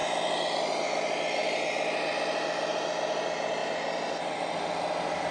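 Radio-controlled model vehicle running, a steady mechanical hum at an even level.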